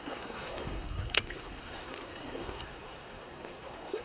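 Steady rush of river water with wind on the microphone, and one sharp click about one and a half seconds in.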